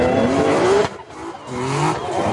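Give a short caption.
Drift cars' engines revving hard, pitch rising and falling over and over as several cars slide, with tyres squealing and skidding on the tarmac.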